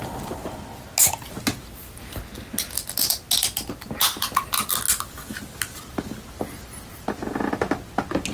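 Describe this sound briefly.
Aluminium energy-drink can handled and its pull tab worked open.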